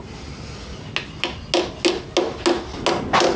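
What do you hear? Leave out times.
Hammer tapping plastic end plugs into the tube ends of steel motorcycle crash bars.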